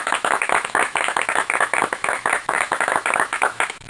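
Hand clapping from a few people, quick uneven claps that die away near the end.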